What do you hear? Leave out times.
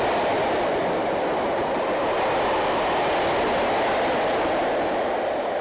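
Class 37 diesel locomotive with its English Electric V12 engine hauling a test train through at speed.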